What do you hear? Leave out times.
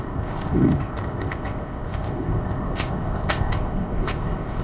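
Scattered plastic and metal clicks and clatter of Infinity Nado spinning-top parts and a launcher being handled and snapped together.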